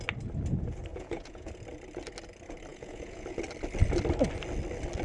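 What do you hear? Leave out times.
BMX bike rolling over a rough gravel and rock path: tyres crunching on loose stones and the bike rattling with many quick clicks. Low rumbling surges come and go.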